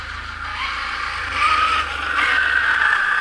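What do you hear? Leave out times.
ZD Racing 08426 1/8 RC drift car's electric motor and drivetrain whining as the car drives off, the pitch wavering up and down with the throttle.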